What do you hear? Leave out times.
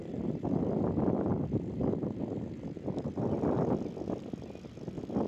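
Wind buffeting the microphone in uneven gusts, over the rolling of a dryland-mushing rig's wheels on an asphalt path as a husky pulls it along.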